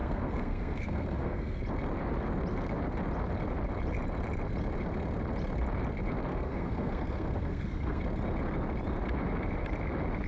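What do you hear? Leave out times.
Bicycle rolling along an asphalt path, heard through a bike-mounted microphone: a steady low rumble of tyres on the path with some wind noise on the microphone.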